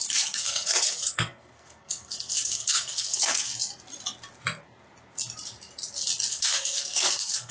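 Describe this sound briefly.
Upper Deck hockey card packs being torn open and the cards handled.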